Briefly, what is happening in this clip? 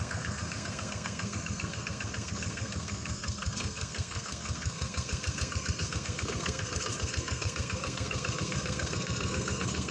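The single-cylinder diesel engine of a two-wheel hand tractor running steadily, its firing strokes coming as a rapid, even knock.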